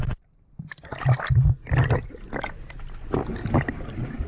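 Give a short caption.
Water sloshing and gurgling around a waterproof camera held just under the sea surface, with irregular splashes and knocks.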